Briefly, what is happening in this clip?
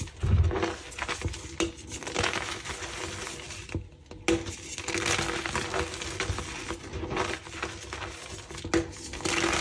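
Reformed gym chalk being crushed and crumbled by hand: the pressed chalk block breaks with repeated crunching and crackling.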